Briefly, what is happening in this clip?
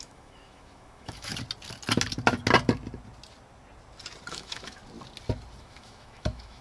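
Firewood being handled.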